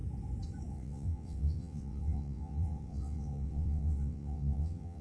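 Cabin noise inside an easyJet Airbus A320-family airliner on its descent to land: an uneven low rumble of engines and airflow with a steady mid-pitched drone over it.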